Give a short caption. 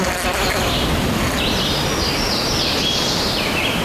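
A bee buzzing in several short bursts.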